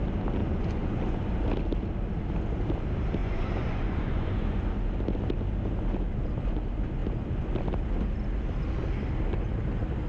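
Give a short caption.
1987 Dodge Ram half-ton pickup driving steadily, with engine and road noise and wind buffeting a microphone mounted outside the cab.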